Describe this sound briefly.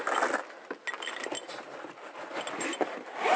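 Climbing shoes and clothing scraping and brushing against rock in irregular bursts as a climber moves up a boulder.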